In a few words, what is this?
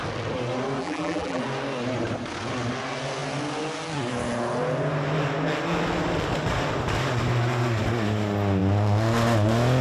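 rally car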